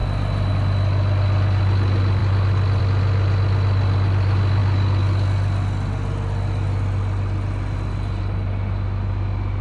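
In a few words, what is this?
tractor engine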